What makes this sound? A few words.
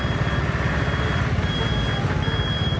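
tow truck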